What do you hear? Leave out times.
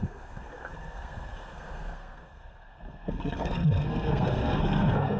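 Scuba diver breathing underwater through a regulator: two slow breaths, each a long bubbling exhalation followed at once by a short hiss from the demand valve on the inhale, with small clicks between.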